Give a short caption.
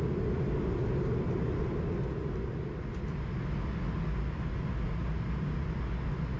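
Airbus A220 cabin noise in descent, heard from a window seat by the wing: a steady low rush of airflow and Pratt & Whitney PW1500G geared-turbofan engine noise.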